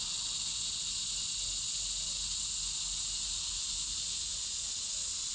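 A steady chorus of insects: a continuous high, shrill hiss that holds level without a break.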